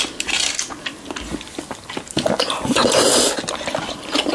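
Close-up wet chewing and mouth sounds of soft grape jelly being eaten, with scattered small clicks and one louder wet burst about three seconds in.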